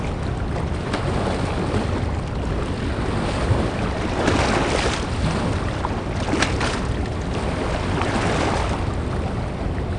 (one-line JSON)
{"title": "Dam Heights Rd, Prairie Du Sac, WI, USA - Shore of the Wisconsin River near the Prairie du Sac Dam", "date": "2019-03-28 15:57:00", "description": "Recorded at the public boat launch near the Prairie du Sac Dam. Sunny day, lots of boats fishing. Handheld recording with a Tascam DR-40 Linear PCM Recorder.", "latitude": "43.31", "longitude": "-89.73", "altitude": "222", "timezone": "America/Chicago"}